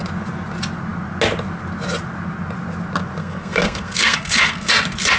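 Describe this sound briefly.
Clicks and knocks of a plastic lunchbox lid being fitted and its vent cap pressed shut.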